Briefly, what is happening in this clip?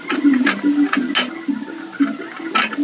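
Hand pop-rivet gun being squeezed with repeated small clicks, its rivet mandrels snapping off with three sharp cracks as rivets are set through a hinge into a steel plate.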